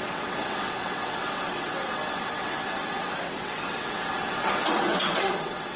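A steady machine hum that fades about four seconds in, followed by several sharp metallic clinks and clanks of a hoist chain and hook being handled.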